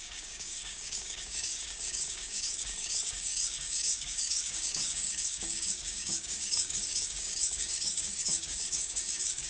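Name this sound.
whetstone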